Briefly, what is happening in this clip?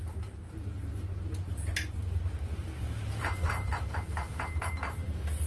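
Plates and tableware clinking as food is picked up during a meal, over a steady low hum.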